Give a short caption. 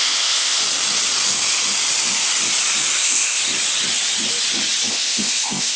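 Three-cylinder LMS Jubilee 4-6-0 steam locomotive starting away with its cylinder drain cocks open, a loud steady hiss of steam throughout.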